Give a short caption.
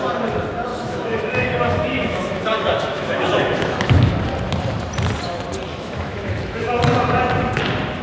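Futsal ball being kicked and bouncing on a wooden sports-hall floor, with players shouting and calling, all echoing in the hall.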